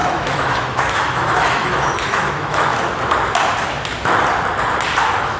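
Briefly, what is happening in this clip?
Table tennis ball being hit back and forth in a rally: sharp clicks of ball on bat and ball on table, coming irregularly one after another.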